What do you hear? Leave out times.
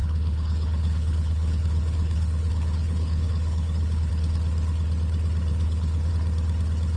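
Yak-52's Vedeneyev M-14P nine-cylinder radial engine starting.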